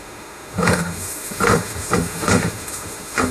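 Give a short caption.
Spatula stirring sliced onions in oil in a non-stick wok.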